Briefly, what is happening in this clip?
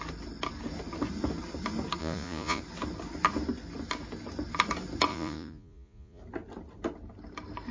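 Small electric motor of a 1970s Casdon toy washing machine turning the drum of wet laundry, with clicks and rattles.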